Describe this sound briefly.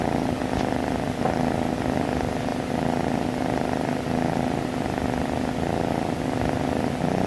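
A sleeping kitten purring, faint and steady throughout.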